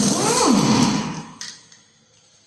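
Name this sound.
impact wrench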